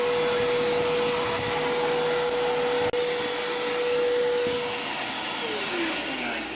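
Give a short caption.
Vacuum cleaner running as its wand sucks up dead bugs from a tile floor: a steady rush of air with a constant whine.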